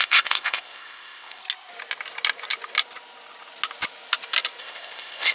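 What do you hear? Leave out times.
Metal bar clamps being laid across a wooden glue-up and their jaws slid and tightened.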